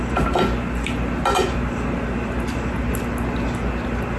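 Spoon clinking and scraping against a plate of coconut-milk-soaked buns: a few short taps about half a second in and a sharper pair about one and a half seconds in, over a steady low hum.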